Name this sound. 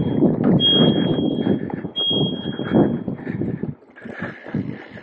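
bicycle bell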